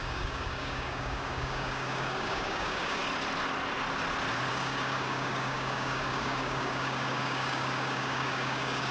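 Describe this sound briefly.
Heavy construction machinery running steadily: cable excavators' engines giving a continuous loud noise, with a low hum that cuts out and comes back a few times.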